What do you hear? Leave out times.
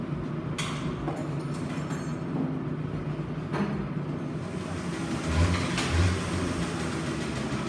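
Motorcycle workshop noise: a steady hum with a few scattered knocks and clinks of tools on metal.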